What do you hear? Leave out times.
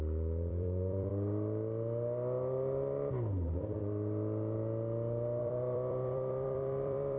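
Kawasaki Z1000's inline-four engine through Black Widow race headers and Vance & Hines Urban Brawler mufflers with no silencers, very loud.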